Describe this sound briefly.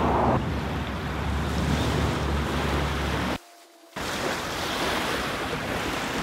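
Small waves washing onto a sandy beach, with wind buffeting the microphone.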